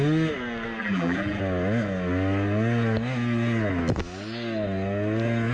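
Husqvarna TE250 enduro motorcycle engine revving up and down as the throttle is opened and closed, its pitch rising and falling several times. A single sharp knock cuts through about halfway through.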